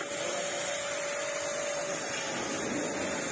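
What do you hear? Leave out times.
Handheld grinder running steadily against a rusted steel dog lock, grinding the rust off. It makes a steady whine over a loud rushing hiss.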